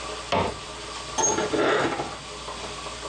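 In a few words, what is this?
garden rake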